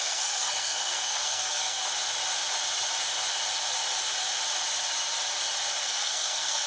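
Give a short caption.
Sawmill band saw running with a loud, steady noise.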